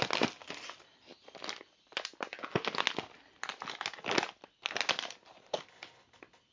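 Plastic packaging crinkling in irregular bursts as a green plastic ration pouch is slid out of a clear zip-lock bag and handled, dying away near the end.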